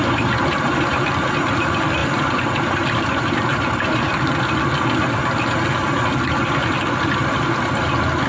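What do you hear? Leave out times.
Breaded chicken fillets deep-frying in a stainless pot of hot oil: a steady sizzling crackle.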